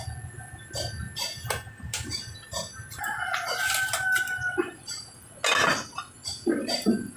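A rooster crows once, held for about a second and a half in the middle. Just before that, light clicks of a metal spoon in the pot; about five and a half seconds in, a metal pot lid clanks down onto the pot, the loudest sound.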